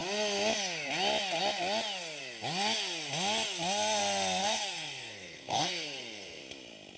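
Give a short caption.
Stihl MS 500i fuel-injected two-stroke chainsaw limbing a felled spruce.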